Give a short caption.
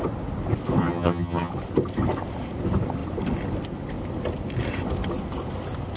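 Water slapping and lapping against the hull of a small moored fishing boat, with scattered light clicks and knocks from handling the rod and reel.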